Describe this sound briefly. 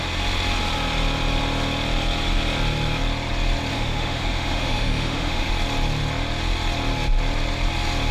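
Suzuki KingQuad ATV engine revving up and down as the quad churns through deep mud, wheels spinning and throwing mud.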